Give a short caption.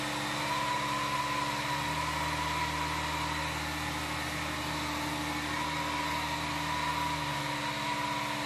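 Hot-water extraction carpet cleaner running steadily as its wand is worked over a rug.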